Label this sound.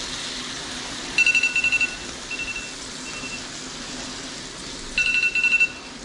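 timer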